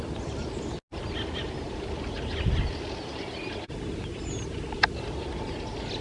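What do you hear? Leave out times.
Steady background noise with scattered faint bird chirps and a few low thumps.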